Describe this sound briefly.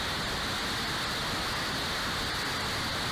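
Electric brushless motor and propeller of an RC P-51D Mustang model whining steadily.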